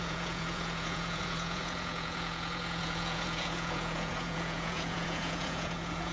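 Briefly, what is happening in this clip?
John Deere 450G LT crawler dozer's diesel engine idling steadily.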